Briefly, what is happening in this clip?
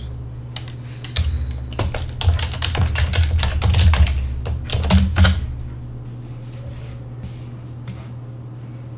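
Typing on a computer keyboard.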